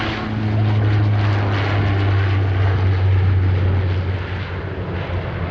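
Porter Airlines DHC-8-402 Q400's twin PW150A turboprops at takeoff power during the takeoff roll: a loud, deep propeller drone over engine and air noise, dropping slightly in pitch about half a second in as the aircraft passes, then easing a little near the end.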